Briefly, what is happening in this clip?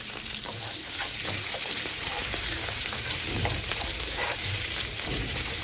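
Boiled beef pieces and freshly added sliced red onion sizzling in hot oil in a nonstick frying pan, with a steady hiss. A wooden spatula stirring them scrapes and taps against the pan now and then.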